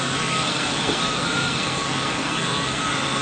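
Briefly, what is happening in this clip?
Small handheld electric hair trimmer running steadily with a faint, even buzz.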